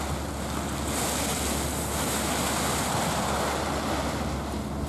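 Strong, gusty wind buffeting the microphone: a steady rushing noise that swells a couple of times as gusts hit.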